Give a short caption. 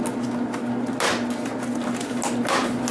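Sharp plastic clicks and snaps as the hinge cover strip above an HP G71 laptop's keyboard is pried loose with a plastic pry tool.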